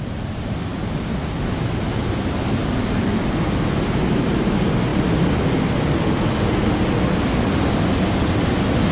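Waterfall and rapids on the Lady Evelyn River, white water rushing steadily. It grows louder over the first few seconds as the microphone comes up to the falls, then holds.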